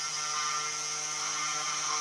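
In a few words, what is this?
CNC router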